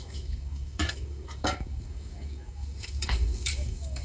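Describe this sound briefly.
A few scattered sharp clinks and knocks.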